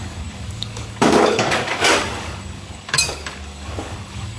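Metal spoon and fork clinking and scraping on ceramic plates while food is served onto rice: a few separate clinks and scrapes, the loudest about one and a half seconds in.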